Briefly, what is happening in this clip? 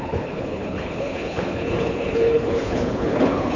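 Tokyu 2000 series electric train running slowly into a station platform, its wheels clicking over rail joints and points.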